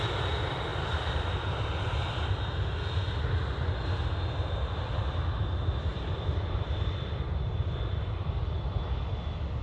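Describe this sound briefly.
The twin rear-mounted turbofan engines of a Learjet business jet spool up for take-off.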